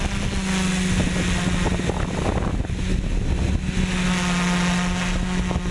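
Multirotor drone's electric motors and propellers buzzing steadily in flight, heard close up from the camera mounted on the drone.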